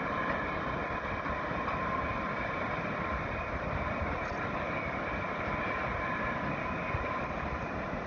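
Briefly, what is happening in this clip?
Steady rush of river water pouring through the open gates of a movable dam, with a faint steady tone running through it.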